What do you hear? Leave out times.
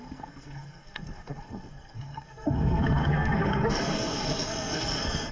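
Underwater recording of a diver's breathing.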